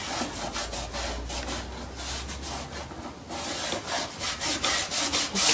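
Cloth rag rubbed back and forth over a waxed, painted wooden drawer: a soft scrubbing in quick repeated strokes, a few a second.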